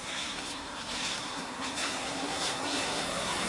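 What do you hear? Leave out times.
Outdoor ambience.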